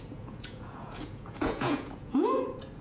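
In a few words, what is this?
eating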